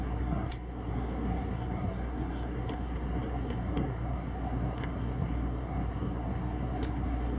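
Small precision Phillips screwdriver turning out the tiny screws of an action camera's lens cover: one sharp click about half a second in and a few faint ticks after it, over a steady low background hum.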